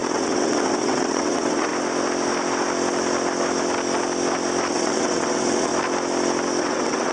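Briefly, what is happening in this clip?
Motor scooter engine running at a steady cruising speed while riding, its drone holding an even pitch, under a constant rush of wind and road noise.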